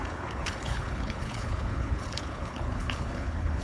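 Footsteps of a person walking on a parking lot, heard as a few faint ticks over a low steady rumble.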